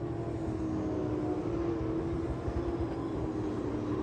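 Dirt modified race cars running laps on a dirt oval, their V8 engines held at high revs in a steady, slightly wavering drone, with one car passing close.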